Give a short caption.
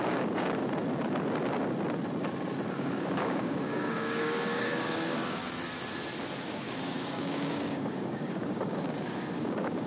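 Steady rush of wind, engine and tyre noise from a vehicle moving along a paved road.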